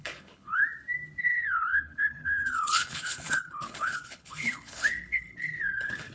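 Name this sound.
whistling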